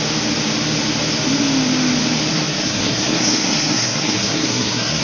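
A steady low mechanical hum with hiss, like a running motor, with a brief low wavering tone about a second in.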